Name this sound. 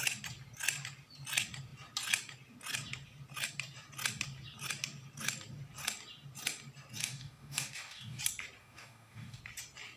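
scissors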